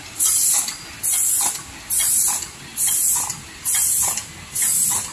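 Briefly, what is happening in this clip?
JD-260 cellophane overwrap machine running.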